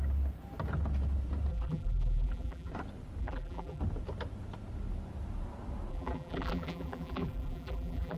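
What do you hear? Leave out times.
Scattered clicks and knocks of wiring and plastic trim being handled under a car's dashboard, over a low, uneven rumble.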